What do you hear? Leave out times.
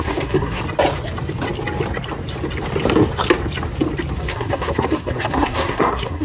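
Several goat kids suckling milk from bottle nipples on a feeding stand: irregular wet sucking and gurgling, with sharp clicks now and then.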